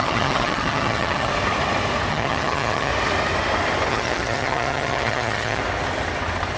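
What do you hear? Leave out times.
Caterpillar 953D track loader's diesel engine running as the machine moves about.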